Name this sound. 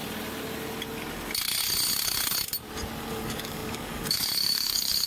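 hydraulic breaker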